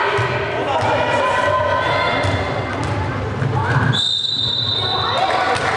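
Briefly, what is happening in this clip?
Indoor basketball game: the ball bouncing on the court floor and players' voices calling and shouting, echoing in a large sports hall.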